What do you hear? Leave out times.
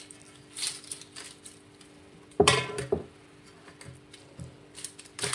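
Silicone pastry brush swishing butter over parchment paper in a metal cake tin, the paper rustling and crinkling.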